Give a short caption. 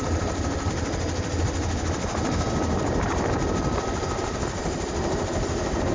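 Helicopter in flight heard from inside the cabin with the door open: a steady low rotor and engine drone under heavy wind rush.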